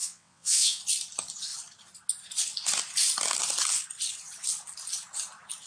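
Dry fallen leaves rustling and crackling in short, irregular bursts, loudest about half a second in and again around two and a half to three and a half seconds in.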